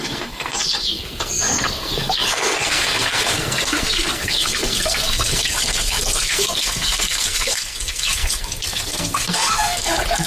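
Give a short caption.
Water splashing and trickling from a wooden bucket hauled up a well on its chain, with scattered clicks and knocks.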